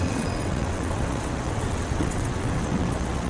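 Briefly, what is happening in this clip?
Steady city traffic noise: a continuous low rumble of road traffic with no distinct events.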